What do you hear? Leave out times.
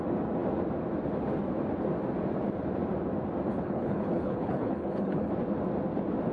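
2005 Honda Civic Hybrid driving at highway speed: a steady low rumble of tyre, road and engine noise with a faint steady hum.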